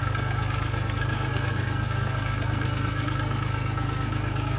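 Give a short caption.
Kubota tractor's diesel engine starting and idling steadily.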